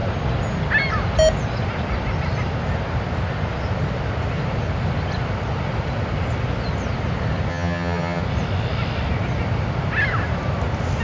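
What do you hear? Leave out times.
A steady low rumble, with a few short, arched bird calls over it.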